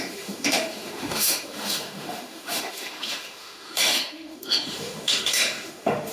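Irregular clinks and knocks of hard objects being handled, a dozen or so sharp strikes spread unevenly, like dishes or utensils being set down and moved.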